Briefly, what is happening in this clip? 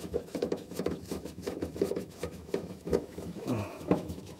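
A screwdriver and gloved hands working at a gas furnace's sheet-metal collector box.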